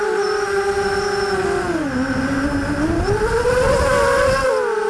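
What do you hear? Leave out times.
ImmersionRC Vortex racing quadcopter on a 4S battery, its brushless motors and propellers whining steadily as heard from the onboard camera.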